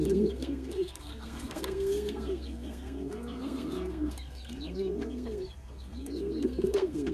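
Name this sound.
pigeon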